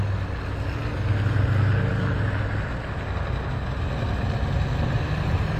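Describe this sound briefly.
Highway traffic passing slowly on a slushy, snow-covered road.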